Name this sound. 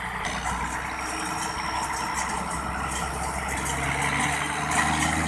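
baler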